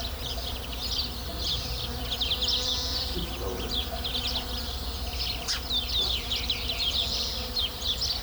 Morille, Spain - Birds at daybreak
Morille (salamanca, ES) Countryside birds, daybreak, mono, rode NTG3, Fostex FR2 LE